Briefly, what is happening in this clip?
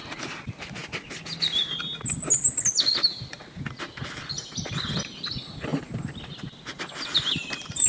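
Fried rice shovelled quickly into the mouth with chopsticks: chopsticks clicking and scraping on the plate, with chewing. Small birds chirp throughout in short repeated calls.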